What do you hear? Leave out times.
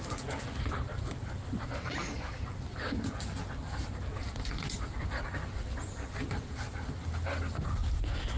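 Two dogs panting during a tug-of-war over a braided rope toy.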